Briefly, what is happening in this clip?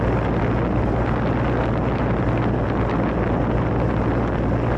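A river boat's engine running with a steady low drone.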